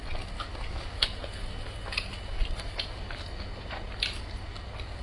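Close-miked eating of a soft egg pancake: chewing and biting with scattered small wet mouth clicks and smacks over a low hum, and a cluster of clicks near the end.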